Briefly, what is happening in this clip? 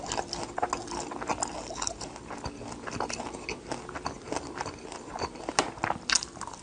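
Close-miked crunching and chewing of deep-fried crab, the fried shell cracking between the teeth in quick, irregular crunches.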